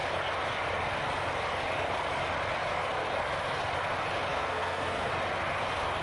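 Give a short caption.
Airbus ACH145 (H145 D-3) five-bladed helicopter hovering low, its twin Safran Arriel 2E turbines, main rotor and Fenestron tail rotor making a steady, even noise.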